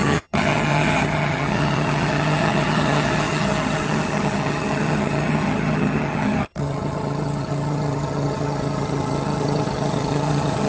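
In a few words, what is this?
lawn mower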